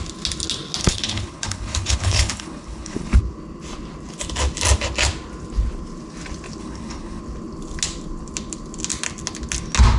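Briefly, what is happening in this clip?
Cauliflower head being cut with a chef's knife on a wooden cutting board and broken apart by hand: crisp crunching and tearing of the leaves and stalk in irregular spells.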